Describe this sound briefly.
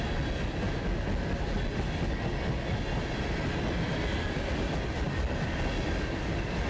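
Freight train rolling past, a steady loud rumble of steel wheels on rail.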